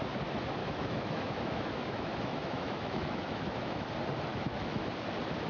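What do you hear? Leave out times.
Post-fire flash flood: dark, sediment-laden floodwater rushing steadily down a streambed.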